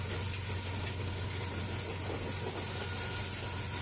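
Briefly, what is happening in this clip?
Running noise of a moving passenger train heard at a carriage window: a steady low drone with the rush of the train's movement, even and unbroken throughout.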